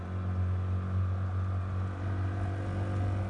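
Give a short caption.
A 30 hp outboard motor running at speed, pushing the boat along.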